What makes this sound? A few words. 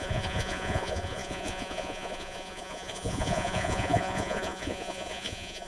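scuba regulator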